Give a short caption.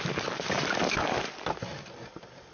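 Crunching and crackling of footsteps in fresh snow and snow-covered brush, with close handling noise.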